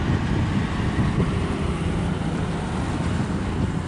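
Sugar cane harvester working a row with a tractor-drawn bin trailer alongside: their engines run steadily under a dense rushing noise from the cutting and loading, with no breaks.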